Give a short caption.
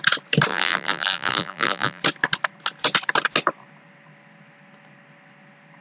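Typing on a computer keyboard in two runs of rapid keystrokes.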